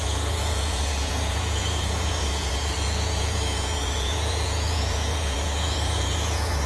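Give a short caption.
Broom-handle rounding machine running with a steady low hum as a wooden handle is fed through its roller feed.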